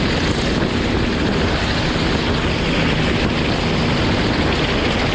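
Helicopter engine and rotor noise heard from on board, a steady low hum under an even rushing noise.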